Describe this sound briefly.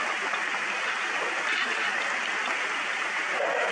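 Heavy rain falling: a steady, even hiss of rain.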